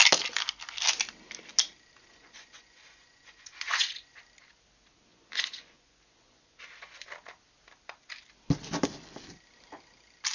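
Intermittent rustling and crinkling as small fishing tackle is handled on a wooden tabletop, with light knocks as pieces are set down and a firmer knock about eight and a half seconds in.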